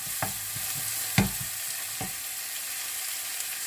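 Chopped onions sizzling in hot oil in a frying pan as they cook toward light golden, stirred with a wooden spatula. A few knocks of the spatula against the pan in the first two seconds, the loudest about one and a half seconds in, then steady sizzling.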